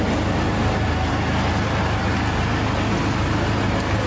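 A steady low engine hum under a constant wash of noise.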